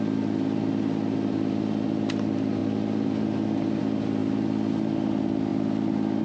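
Charter boat's engine running steadily under way, with the rush of the wake beneath it. A single light click about two seconds in.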